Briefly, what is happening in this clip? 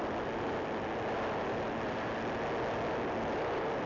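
Model airplane's OS 40 glow engine and propeller running in flight, picked up by a small camera microphone on the airframe, loud and mixed with wind rush. The engine note shifts several times.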